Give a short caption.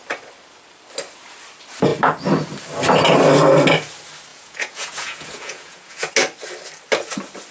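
A bicycle wheel being handled and pumped up with a restored vintage Graco hand pump.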